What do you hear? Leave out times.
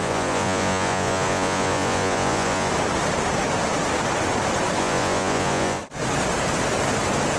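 Rushing mountain creek: a steady rush of whitewater tumbling over rocks.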